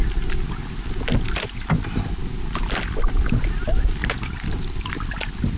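Water lapping and slapping against the hull and bamboo outriggers of an outrigger canoe, with irregular sharp splashes or knocks over a steady low rumble.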